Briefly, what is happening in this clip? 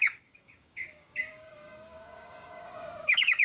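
Female yellow-vented bulbul (trucuk) calling.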